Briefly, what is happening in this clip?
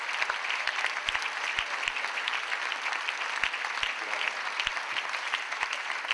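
A large theatre audience applauding, long and steady.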